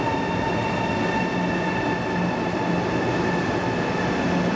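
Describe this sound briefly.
China Railways CRH3 (Siemens Velaro) high-speed electric train pulling into the station and running along the platform. A steady whine of several high tones sinks slowly in pitch as the train slows, over a rumble that grows louder as it comes close.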